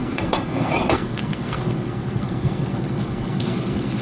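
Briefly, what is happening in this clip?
Kitchen prep sounds: a knife chopping red bell pepper on a small wooden cutting board in sharp knocks, eggs being cracked, and a spatula working an omelet in a frying pan on an electric stove.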